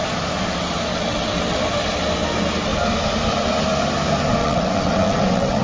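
Small airplane's engines running at high power, a loud steady rushing noise.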